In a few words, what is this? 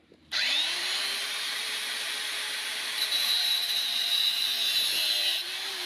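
angle grinder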